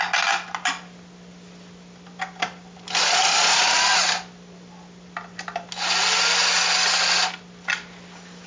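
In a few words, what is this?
power drill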